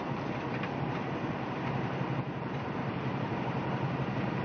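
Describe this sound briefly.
Steady drone inside a semi-truck's cab at highway speed: the diesel engine and the tyres on the road.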